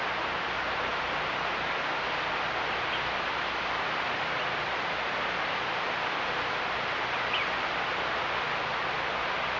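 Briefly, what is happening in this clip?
Steady hiss of a trail camera's microphone, with a few faint, short high chirps now and then.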